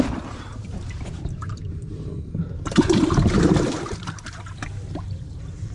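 Water sloshing and splashing in a bass boat's livewell as a hand reaches in after the fish, loudest about three seconds in.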